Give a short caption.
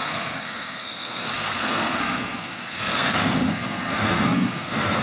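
Green Mamba jet car's turbine engine running with a steady high whine.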